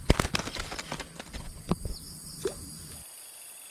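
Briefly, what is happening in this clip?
Insects chirring steadily in high-pitched bands, with small pulsing chirps over the top.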